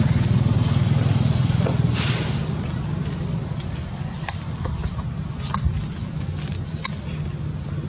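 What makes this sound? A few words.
vehicle engine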